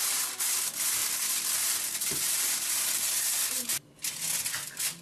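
Loud, rough scraping noise for about four seconds that stops abruptly, then a few light clicks.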